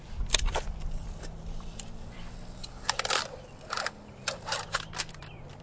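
Fingernails picking at and peeling a paper sticker off the centre of an alloy wheel: a few sharp scratches and clicks, with a longer tearing rasp about three seconds in. A low, steady vehicle-engine hum runs underneath and fades near the end.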